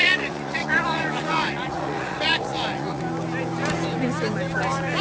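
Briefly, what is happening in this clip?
A steady motor-like hum runs throughout, with distant shouting voices of players and spectators calling out over it at intervals.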